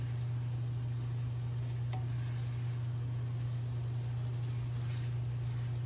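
Steady low hum with an even hiss from a running kitchen appliance over the stove, with a couple of light taps of a wooden spatula against the wok as the pasta is stirred.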